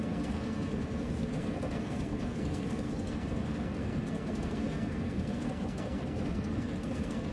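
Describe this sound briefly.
Steady cabin noise inside an Airbus A350-900 taxiing: a low, even rumble of the jet at taxi power and its airflow, with a faint high steady whine.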